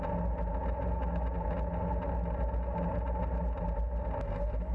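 Tank engine running steadily: a loud deep rumble with a steady higher whine above it.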